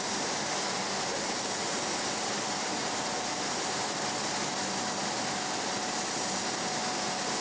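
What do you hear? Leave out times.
Renfe Cercanías Civia electric train at the platform: steady mechanical running noise with a constant whine.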